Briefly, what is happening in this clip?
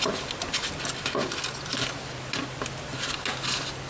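Stiff plastic packaging clicking and crinkling in irregular snaps and short rustles as a headphone cable is pulled free of a plastic box insert.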